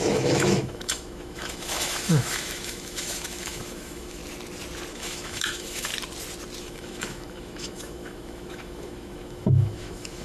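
A person chewing steak fries, with a few small mouth clicks and smacks. A brief low sound near the end is the loudest thing.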